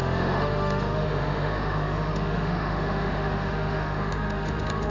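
Ski-Doo Grand Touring snowmobile's Rotax engine running steadily at cruising speed on a groomed trail, with a steady rushing noise over it.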